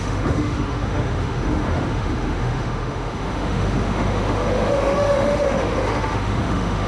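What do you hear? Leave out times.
Passenger train running, heard from inside the carriage.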